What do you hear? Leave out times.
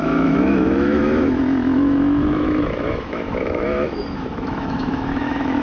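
Dirt bike engine running under load on a rough track, its revs rising and falling constantly.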